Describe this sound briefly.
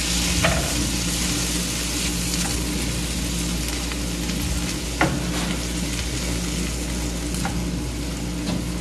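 Chopped onion and white wine sizzling in a frying pan as the wine reduces, stirred with a silicone spatula.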